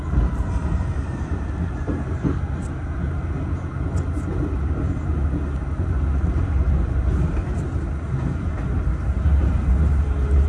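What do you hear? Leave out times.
A 1989 Kawasaki R68A subway car in motion, heard from inside the car: a steady low rumble of wheels on the rails.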